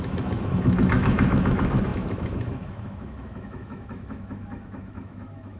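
Miele Professional PW 6065 Vario commercial washing machine in its interim spin after the main wash: the drum and motor run with a rhythmic mechanical clatter over a steady low hum. It grows louder about half a second in, then dies away over the last few seconds as the spin winds down.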